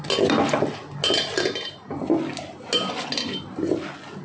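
Hand squeezing and mashing a soft mixture of bread and chopped vegetables in a stainless steel bowl: irregular squelching and knocking, with a few short metallic rings from the bowl.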